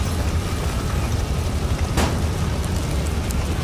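Steady low rumble of outdoor background noise, with a faint click about two seconds in.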